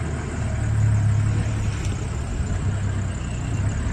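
Safari vehicle's engine idling steadily with a low hum.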